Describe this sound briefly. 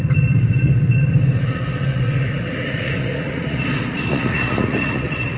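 Metra bilevel commuter train cars rolling past as the train pulls out, their wheels rumbling and clattering over the rails.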